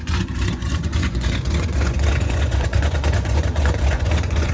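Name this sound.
car engine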